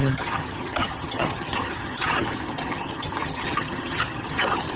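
Sliced pork and onions sizzling in a stone-coated frying pan as chopsticks stir them, tapping against the pan about twice a second in an uneven rhythm.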